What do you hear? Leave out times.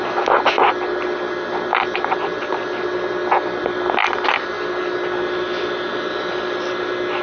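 Electric sewing machine stitching in short runs.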